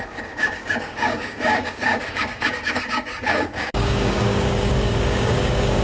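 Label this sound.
hammer, grinder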